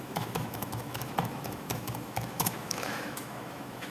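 Typing on a computer keyboard: an uneven run of faint keystrokes as a web address is entered.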